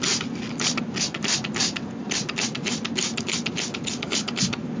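Hand pump spray bottle of SuperSep separating liquid being squirted rapidly and repeatedly onto a stone dental model: a quick, uneven run of short sharp spritzes, several a second, wetting the model so the new stone base will not stick to it.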